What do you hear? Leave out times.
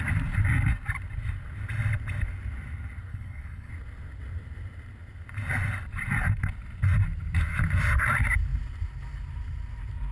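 Snowboard sliding and turning on a snowy piste, with wind rushing over the action camera's microphone.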